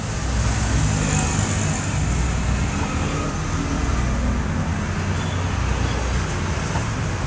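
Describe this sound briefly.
Road traffic passing close by: a steady rumble of engines and tyres.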